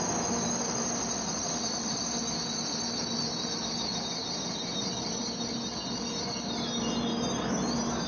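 N700-series Shinkansen train running past at close range as its last car goes by: a steady rush of running noise with high-pitched squealing tones above it.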